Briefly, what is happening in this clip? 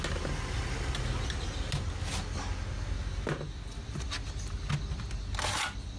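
Small screwdriver working screws out of an Acer laptop's plastic bottom case, giving scattered clicks and taps of metal on plastic, over a steady low rumble of background traffic.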